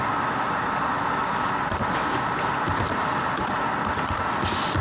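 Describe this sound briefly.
Typing on a computer keyboard: irregular keystroke clicks in short scattered runs.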